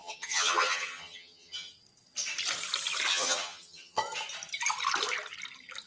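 Water poured from a steel tumbler into a steel pot of sugar, splashing in three pours with short gaps between them, as the water for boondi laddoo sugar syrup goes in.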